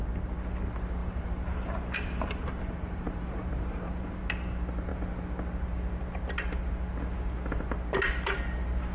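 Scattered sharp clicks and taps from handling a caulking gun and a flexible flashing panel being bent back, about three single ones spread out and a louder pair near the end, over a steady low hum.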